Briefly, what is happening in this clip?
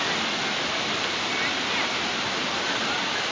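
Shallow river water rushing over a rock shelf and small cascades, a steady, unbroken noise, with faint voices of people wading in it.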